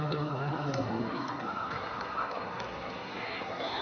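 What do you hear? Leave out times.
Basketball bouncing on a hard court under a large roof.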